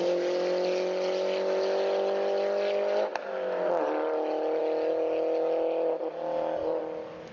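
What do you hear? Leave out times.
Mini Cooper S race car's four-cylinder engine at full throttle. The revs climb in each gear and drop sharply at quick upshifts several times, with the engine fading and returning as the car passes on the climb.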